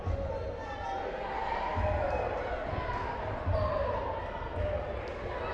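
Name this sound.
basketball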